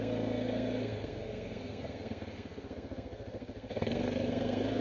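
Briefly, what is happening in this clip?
Kymco MXU 500 quad's single-cylinder engine running under way.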